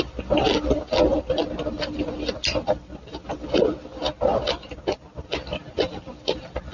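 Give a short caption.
Close-miked eating sounds: a person chewing with their mouth, giving irregular wet smacks and clicks, a few louder than the rest.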